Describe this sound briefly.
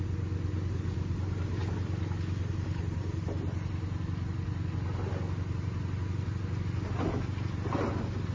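Diesel engine of heavy earthmoving machinery running steadily under work.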